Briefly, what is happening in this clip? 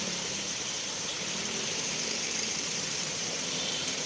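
Busy city road traffic heard from a moving bike: a steady mix of car, bus and motorcycle engines with the rush of the ride.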